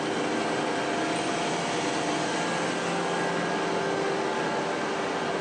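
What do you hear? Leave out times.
Powered-up Mazak 510C vertical machining center running: a steady mechanical whir and hum with a few faint steady tones underneath.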